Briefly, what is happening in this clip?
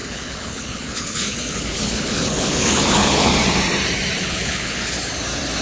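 Vehicle passing on a rain-wet road, its tyres hissing on the wet asphalt.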